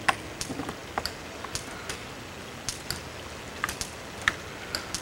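A young chimpanzee drinking from a bottle held to its lips: soft, wet lip-smacking clicks, about a dozen at irregular intervals.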